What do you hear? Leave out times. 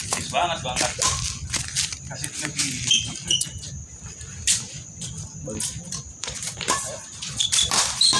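Badminton rally: rackets striking a shuttlecock with sharp cracks at irregular intervals, and short high squeaks of shoes on the court, with players' voices in between.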